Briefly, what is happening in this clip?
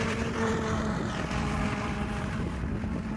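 Small leisure hovercraft's engine and lift/thrust fan running hard and steady, with a rushing air noise.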